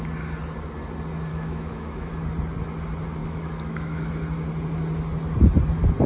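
Steady distant drone of a Class 170 Turbostar diesel multiple unit's engines running, with a constant low hum. About five and a half seconds in, wind starts buffeting the microphone in loud gusts.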